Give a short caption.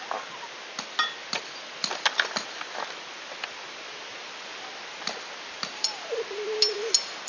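Scattered sharp clicks and clinks of camp gear being handled and set down, over a steady background hiss.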